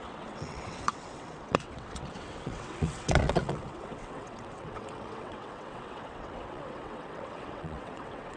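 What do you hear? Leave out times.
Steady rush of river water flowing around a small boat.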